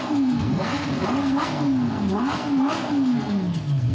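Lamborghini supercar engine being revved in place, loud, in quick repeated throttle blips: its note climbs sharply and falls back over and over.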